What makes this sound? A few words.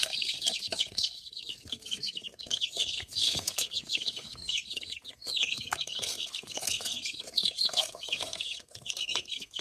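chick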